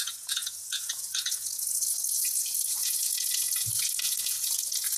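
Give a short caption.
Beaten egg sizzling in hot oil on a tawa griddle.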